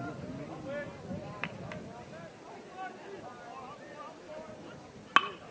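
Low chatter of the crowd in the stands, then about five and a half seconds in a single sharp crack of a baseball bat hitting a pitched ball. The ball is hit off-centre, not clean off the bat, and it loops into a shallow fly.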